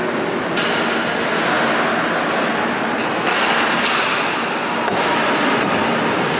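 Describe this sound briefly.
Ice hockey play in a rink: a steady din of skates scraping the ice and echoing arena noise.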